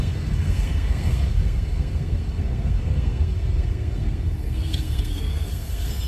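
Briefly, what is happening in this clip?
Steady low rumble of a car moving through city traffic, heard from inside the car, with a few brief high-pitched sounds from the street.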